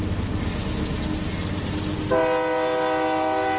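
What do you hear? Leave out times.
Diesel freight locomotives of a Union Pacific train passing close by, their engines and wheels making a steady rumble.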